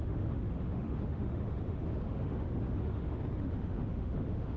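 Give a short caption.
Steady rumble and hiss of a car driving at expressway speed on a rain-wet road, tyre and wind noise, with wind on the microphone.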